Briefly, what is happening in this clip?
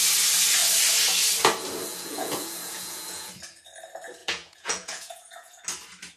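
Handheld shower sprayer spraying water onto a plastic dehumidifier filter grille on a tiled shower floor, a steady hiss of spray.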